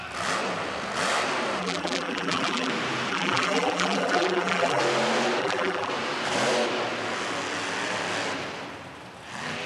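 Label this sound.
monster truck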